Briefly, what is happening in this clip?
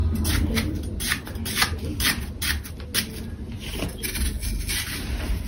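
A kitchen knife slicing a yellow watermelon wedge into pieces, a faint series of short crisp cuts and clicks as the blade goes through the flesh.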